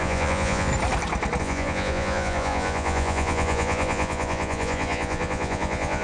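An engine running steadily with a fast, even thumping pulse that does not change.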